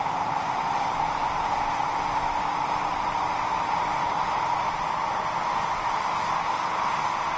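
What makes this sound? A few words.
model turbine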